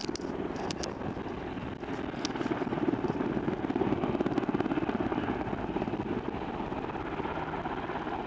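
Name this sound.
helicopter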